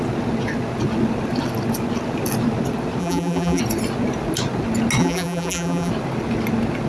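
Close-up eating sounds: chewing, with a few light clicks of a metal spoon against the bowl and one sharper clink about five seconds in. A steady low hum runs underneath.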